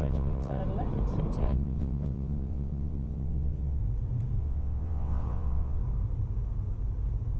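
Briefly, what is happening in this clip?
Steady tyre and engine rumble of a car being driven, heard inside the cabin.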